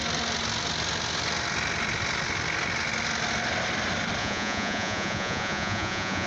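A vehicle engine idling steadily, with a constant hiss over it.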